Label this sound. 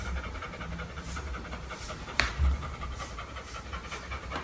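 dog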